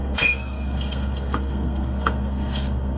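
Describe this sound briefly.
Wire whisk clinking against a stainless steel mixing bowl.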